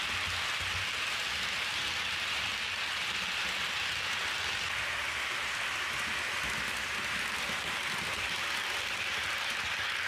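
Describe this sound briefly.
HO scale model freight train rolling past on sectional track: a steady rushing rumble of small metal wheels running over the rails.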